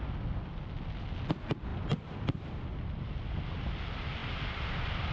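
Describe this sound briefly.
Fireworks display.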